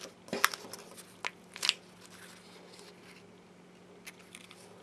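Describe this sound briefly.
Pleated paper cupcake liner crinkling and rustling in handling fingers, with scattered soft crackles and clicks, as a squishy toy in it is squeezed and turned.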